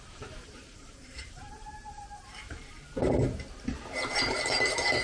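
A single thump about three seconds in, then a teaspoon clinking and scraping in a ceramic mug as a drink is stirred, with a thin steady ringing note under it.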